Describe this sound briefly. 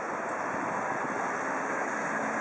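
Steady rushing travel noise from a moving vehicle: wind and road or engine rumble blended into an even hiss, with no distinct events.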